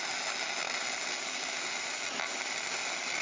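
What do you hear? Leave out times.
RustBusters twin-wire arc spray gun spraying molten zinc with compressed air: a loud, steady hiss of air and arc, with a steady low hum underneath.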